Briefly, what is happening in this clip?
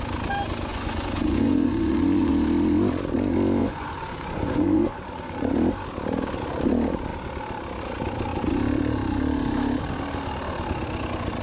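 KTM 300 XC-W dirt bike's two-stroke single-cylinder engine running under way, the throttle opened and closed again and again so the engine note rises in short bursts and drops back between them.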